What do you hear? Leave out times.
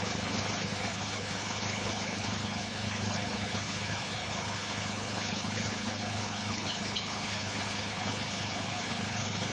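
Hydraulic tyre press power unit running with a steady low hum.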